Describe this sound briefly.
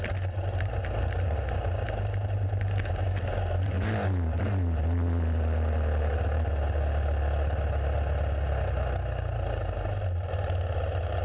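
Enduro motorcycle engine running steadily under way.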